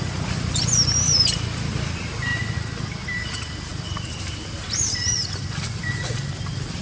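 A young macaque squealing twice, short high-pitched calls that rise and fall, about half a second in and again about four and a half seconds in.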